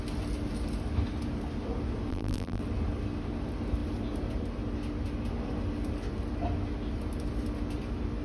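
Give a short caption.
Steady low background hum with a held tone, like a fan or machinery running, over faint scattered clicks of a stainless steel braided hose being worked by hand into the socket of an AN fitting.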